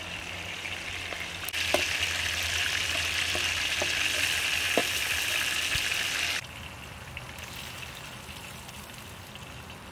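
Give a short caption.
Food sizzling and frying in hot oil in a pan, with a few light clicks.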